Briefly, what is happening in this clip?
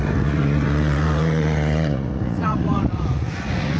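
Sport quad's engine revving up and down as it is ridden hard, its pitch rising and falling with the throttle.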